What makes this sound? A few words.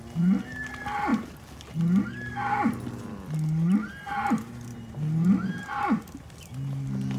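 cattle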